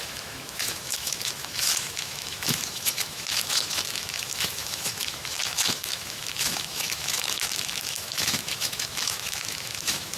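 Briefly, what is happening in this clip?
Sticky yellow foam-ball slime (floam) being squished, folded and stretched in latex-gloved hands: many small, irregular crackles and pops from the foam beads, with sticky tearing as the strands pull apart. It is made slightly sticky so the foam balls stay in.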